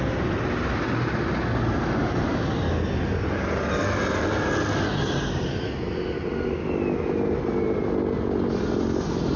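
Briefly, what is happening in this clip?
A procession of tractors and cars passing on a wet road.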